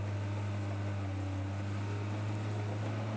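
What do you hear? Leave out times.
Diesel engine of a crawler dozer running steadily under load as it pushes soil with its blade.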